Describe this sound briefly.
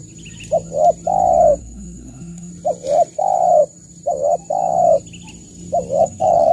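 Spotted dove (tekukur) cooing.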